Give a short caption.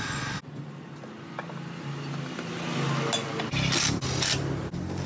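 Aluminium motorcycle engine crankcase being handled and turned over, giving a few sharp metal knocks and clinks over a low steady workshop hum.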